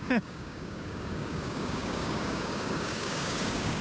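Ocean surf breaking and washing up the beach, a steady rush with wind buffeting the microphone. At the very start come two short, loud pitched sounds that fall in pitch.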